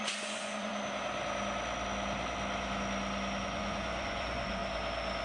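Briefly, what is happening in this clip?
Mack MP7 10.8-litre six-cylinder turbo diesel in a 2007 Mack CTP713 dump truck, running steadily with a thin high whistle above the engine note.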